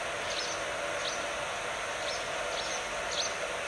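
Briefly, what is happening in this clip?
Small birds chirping: many short, high chirps, some in quick clusters, over a steady background of outdoor noise.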